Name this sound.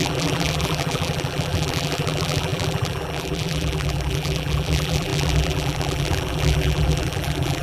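car engine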